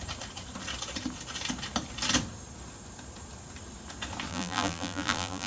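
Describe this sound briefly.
Kinkuma Syrian hamster gnawing a scrap of paper and rummaging through crinkled shredded-paper bedding.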